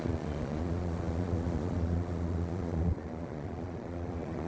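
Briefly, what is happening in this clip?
Sea surf breaking and washing up a sandy beach, a steady rushing with wind rumbling on the microphone.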